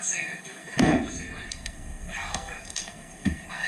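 Split firewood being loaded into a wood stove's firebox: a heavy knock about a second in as a log lands, then two lighter knocks about a half-second apart near the end.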